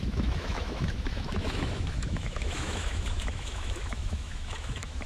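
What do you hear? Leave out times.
Rubber boots (Hunter wellingtons) splashing through shallow running water, a splash with each step, over heavy rain and wind buffeting the microphone.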